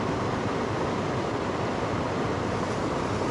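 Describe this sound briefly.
Steady rush of river current.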